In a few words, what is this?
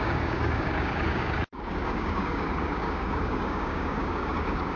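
tractor thresher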